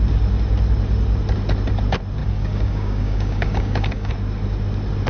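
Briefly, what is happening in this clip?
Computer keyboard typing: irregular, quick keystroke clicks over a steady low hum.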